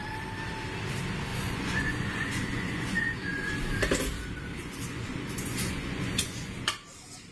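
A stainless skillet of king crab legs sizzling and steaming with a steady hiss, with a faint whistling tone over the middle. Metal tongs click against the pan a few times as pieces are lifted out. The hiss drops away suddenly near the end.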